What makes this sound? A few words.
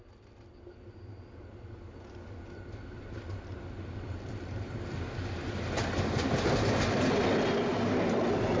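diesel train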